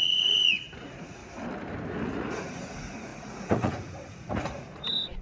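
A whistle blown hard in one steady, shrill blast of about a second. A downhill mountain bike then rushes past with tyre noise, two sharp knocks near the end, and a short second whistle peep just before the end.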